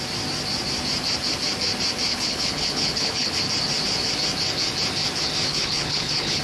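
A cricket chirping steadily: a high, pulsed chirp repeating about six times a second.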